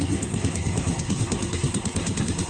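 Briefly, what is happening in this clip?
Small fishing boat's engine running steadily, an even, rapid chugging with no change in speed.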